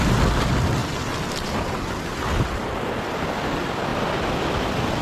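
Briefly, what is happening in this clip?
Ocean swell washing and foaming against a rock ledge, with wind buffeting the microphone.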